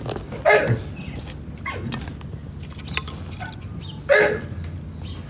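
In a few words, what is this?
dog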